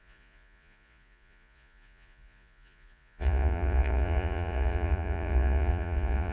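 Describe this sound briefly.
Wind and road noise on the microphone of a camera riding on a road bicycle at speed.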